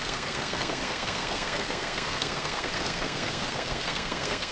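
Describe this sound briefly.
Steady rain falling: a continuous even hiss with scattered drops ticking through it.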